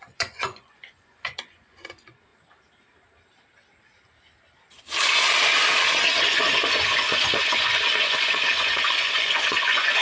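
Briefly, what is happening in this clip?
A few metal clinks of a utensil against a steel bowl of raw fish heads.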